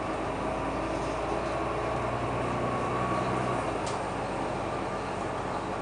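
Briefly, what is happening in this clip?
Volvo B9TL double-decker bus heard from inside the lower deck while driving: its six-cylinder diesel engine and drivetrain running steadily.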